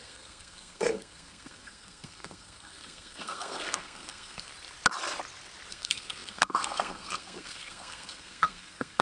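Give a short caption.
Braised pork belly sizzling in a pot, with sharp clinks and scrapes from the aluminium lid and a stirring utensil.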